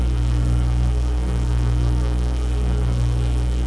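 Steady low electrical mains hum with a faint hiss underneath.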